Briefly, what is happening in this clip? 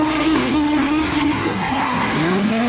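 BMW E30 drift car's engine revving up and down over and over as it slides through the corners.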